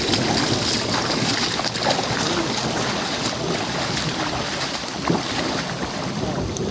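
Rubber boots wading through shallow lake water: a steady run of sloshing, splashing footsteps, easing off a little near the end.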